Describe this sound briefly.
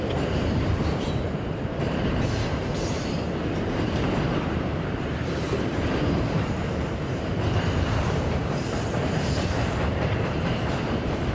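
A long intermodal freight train of stacked containers rolling past: a steady rumble of steel wheels on rail, with clicks here and there.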